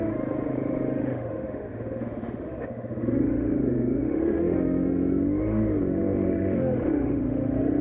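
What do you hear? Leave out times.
Yamaha TW200's single-cylinder four-stroke engine running under way, its pitch rising and falling with the throttle.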